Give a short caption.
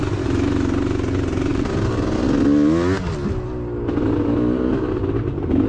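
Enduro dirt bike engine revving up and down over and over as the bike picks its way along a rough, rooty trail.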